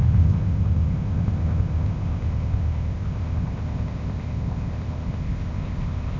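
Light propeller airplane's piston engine and propeller in cruise, heard inside the cabin as a steady low drone.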